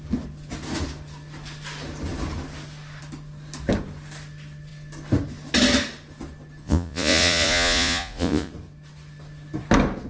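Cardboard boxes being handled for packing: scattered knocks and rustles of cardboard, with a longer scraping rush about six and a half seconds in, over a steady low hum.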